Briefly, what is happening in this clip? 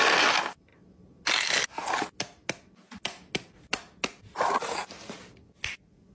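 Packaging and containers being handled during a restock: a busy run of crackling, scraping and clicking noises in short bursts, broken several times by sudden stops to silence.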